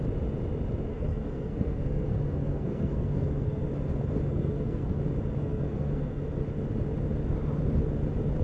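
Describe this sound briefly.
BMW K1600's inline-six engine running steadily on the move, under heavy wind and road noise.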